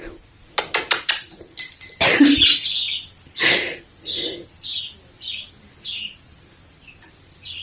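A pet bird chirping, a string of short high chirps about half a second apart in the second half. Earlier come a quick run of sharp clicks and a couple of louder noisy bursts.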